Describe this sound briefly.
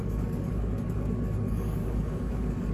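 Massey Ferguson 860 combine's engine running steadily, heard from inside the cab.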